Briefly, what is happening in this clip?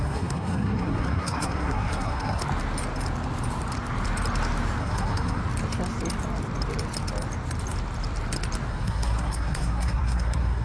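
Metal tags on a dog's harness jingling in quick, irregular clinks as the leashed dog walks and sniffs, over a steady low rumble.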